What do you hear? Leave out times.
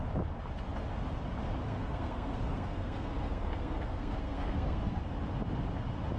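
Car driving.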